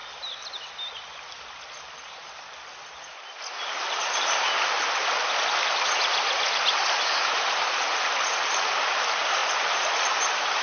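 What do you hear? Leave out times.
Steady outdoor ambience.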